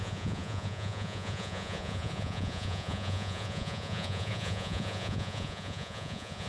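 Kubota combine harvester working through lodged rice: its diesel engine runs at a steady low drone, with a constant mechanical rush over it.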